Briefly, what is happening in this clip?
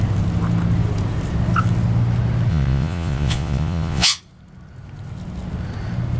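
Steady low hum with a few sharp clicks of rainbow lorikeet beaks pecking at seed on a concrete sill.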